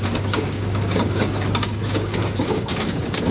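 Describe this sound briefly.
Tourist road train rolling along a street: a steady low engine hum with the carriage rattling and clicking throughout.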